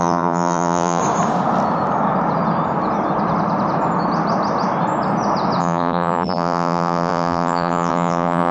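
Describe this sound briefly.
Songbirds singing at sunrise in short phrases of rapid, repeated high notes, in two bouts with a pause between, over a steady background noise.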